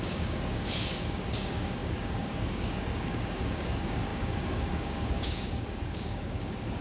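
Diesel-electric locomotive idling in a station: a steady low rumble with a faint steady tone, broken by about five short hisses of air.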